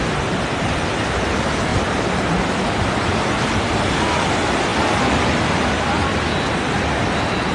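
Gentle surf breaking and washing up a sandy beach in a steady, even hiss.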